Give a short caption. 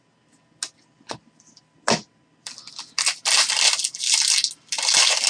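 Scattered clicks and snaps of trading cards being handled, with two long bursts of tearing and crinkling.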